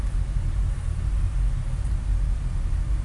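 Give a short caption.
Steady low rumble of background noise.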